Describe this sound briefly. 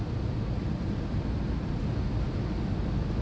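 Steady road and wind noise inside the cabin of a Tesla Cybertruck AWD at about 80 to 85 mph, near its demo limit of 85 mph.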